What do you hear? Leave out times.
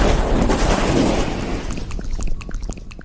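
Dense, wet crackling and rustling from mouth contact directly on a close ASMR microphone, with a heavy low rumble from the contact.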